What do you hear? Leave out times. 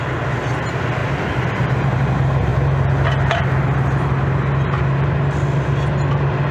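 Steady low machinery hum over a wash of outdoor noise.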